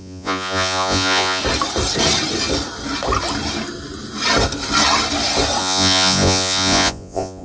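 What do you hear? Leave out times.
Wooden spoon stirring a thin milk-pudding mixture in a metal pot, a dense sloshing and scraping.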